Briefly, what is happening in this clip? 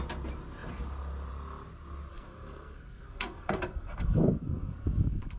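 Knocks and clatters of handling.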